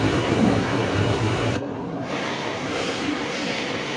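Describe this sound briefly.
Small rice-milling machine (chakki) running steadily.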